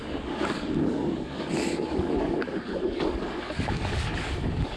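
Snowboard sliding down packed snow, a steady scraping hiss from the board on the snow with a few short clicks, mixed with wind buffeting the microphone.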